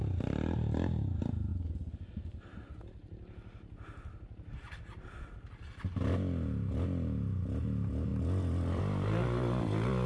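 Off-road dirt bike engine revving, falling back to a lower, uneven running about one and a half seconds in, then revving loudly again with a wavering pitch from about five and a half seconds in.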